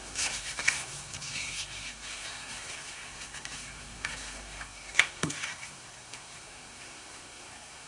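A sheet of origami paper rustling and crinkling as hands fold it over and press the crease flat: scattered soft crackles, with one sharper tap a little past halfway.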